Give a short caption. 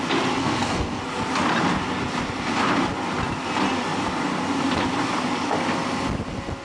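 Blustery wind buffeting the microphone, making a rough, irregular crackling, over the steady running of tracked excavators' diesel engines working in the cutting.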